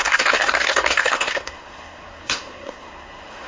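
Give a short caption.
A plastic bottle of pearl black airbrush paint being shaken hard.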